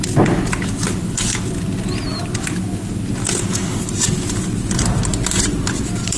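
Clear plastic wrapper being peeled and slid off a smartphone by hand: quiet crinkling with scattered light clicks.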